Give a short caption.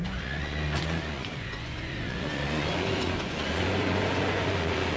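Off-road 4x4 pickup truck's engine revving as it climbs a muddy slope.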